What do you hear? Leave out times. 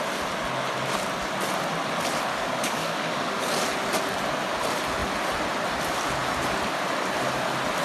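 A clear, rocky creek running over gravel riffles and stones, a steady rush of water.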